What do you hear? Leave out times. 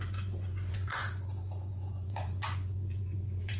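Chili con carne simmering in a covered pan: a few sharp pops from thick sauce bubbling under the glass lid.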